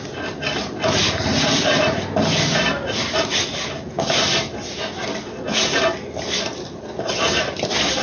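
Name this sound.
dough mixing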